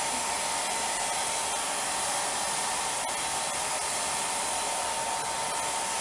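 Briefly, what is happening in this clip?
Handheld blow dryer blowing steadily together with the airflow of a spray-tan gun, drying the tanning solution on the skin as it is sprayed.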